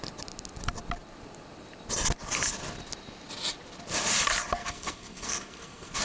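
Handling noise on the camera's microphone: irregular rubbing and scraping with scattered sharp knocks as the camera is moved about. The loudest rustles come about two seconds in and again a second or two later.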